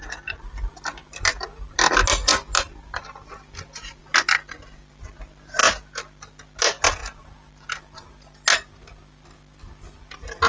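Plastic front cover of a DVD player being handled and fitted onto its metal chassis: scattered light clicks and knocks, with a quick run of several clicks about two seconds in.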